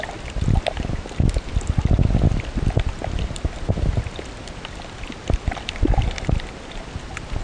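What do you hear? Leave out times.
Underwater water noise heard through an action camera's waterproof housing: irregular muffled thumps and surges of moving water, with faint scattered clicks.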